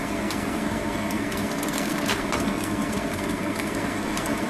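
Pasta and mussels simmering in sauce in a pan on the stove, a steady low hiss and bubbling as the sauce cooks down, with two faint clicks of the utensil against the pan a little over two seconds in.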